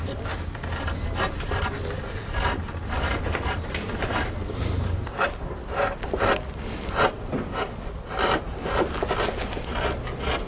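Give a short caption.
Knife blade paring the cut end of a green hazel branch.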